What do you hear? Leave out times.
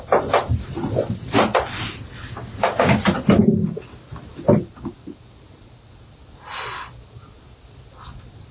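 Sharp clicks and knocks in a small wooden enclosure where a great horned owlet is being fed with forceps.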